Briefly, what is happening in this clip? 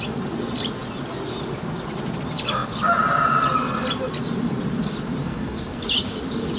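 Rural outdoor ambience.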